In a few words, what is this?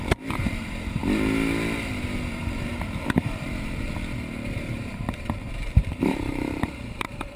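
dirt bike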